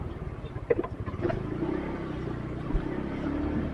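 Motorcycle engine running steadily while riding, with road noise, and a short knock about two and a half seconds in.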